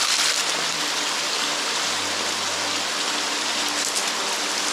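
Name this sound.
waterfall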